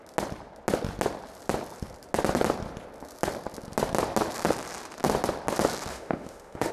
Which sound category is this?
Soundscapes > Urban